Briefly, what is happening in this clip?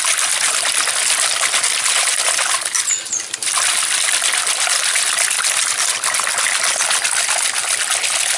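Water pouring into a steel bowl of shelled snail meat as it is rinsed and rubbed by hand to wash off the slime.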